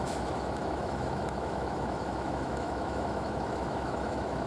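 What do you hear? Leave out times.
A large vehicle engine running steadily, holding the same pitch and level throughout.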